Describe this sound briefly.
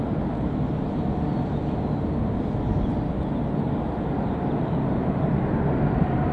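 Engine noise from an Airbus A380-841 on final approach.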